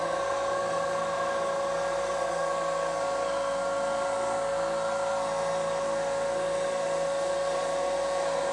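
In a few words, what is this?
motor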